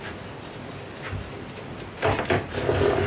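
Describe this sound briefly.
Scattered light metal clicks and knocks as a thread-angle gauge and the screwcutting tool are handled against the work on a stopped lathe.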